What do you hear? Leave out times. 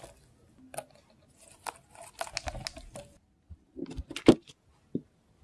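Close-miked kitchen handling sounds. First a plastic piping bag crinkles as custard is squeezed into a doughnut.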